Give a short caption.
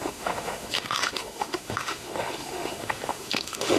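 Close-up chewing of a mouthful of spicy boiled egg, with irregular short wet smacks and clicks from the mouth and a metal spoon scooping from the dish.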